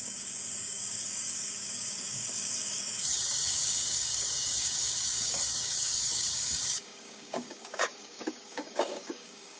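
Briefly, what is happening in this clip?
Strips of pork frying in oil in a hot nonstick pan: a steady sizzle with scattered sharp pops and clicks.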